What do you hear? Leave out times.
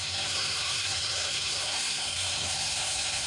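Battered food deep-frying in hot oil in a wok, a dense, steady sizzle, while a metal slotted spatula stirs it and taps the wok a couple of times.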